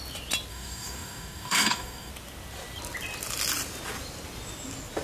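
A sharp metal clack about one and a half seconds in, with a couple of lighter clicks before and after: a hot sandwich maker's metal plates being unlatched and opened on a camp stove. Faint birdsong behind.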